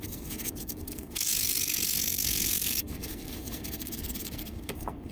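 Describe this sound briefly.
Wood lathe spinning a foam-backed sanding disc in a drill chuck.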